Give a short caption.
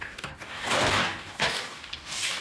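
Hands handling packets and tins in a small room.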